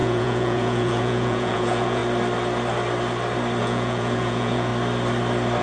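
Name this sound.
electric hoist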